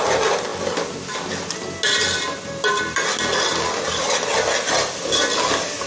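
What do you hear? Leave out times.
A metal spoon stirring and scraping a thick curry masala around a metal pot, with irregular scraping and clinking against the pot's sides and bottom.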